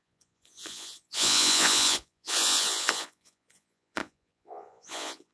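Cordless drill driving in a screw in short bursts: a brief start, two loud runs of about a second each with a whining motor, a click, then a shorter final burst near the end.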